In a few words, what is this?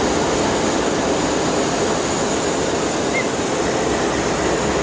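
diesel locomotive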